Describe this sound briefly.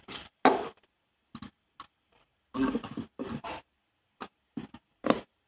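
Handling noise from a small plastic media receiver, a Winstars Airbox, being turned over in the hand, set down on a table and picked up again. It comes as an irregular series of short clicks, taps and brief rustles.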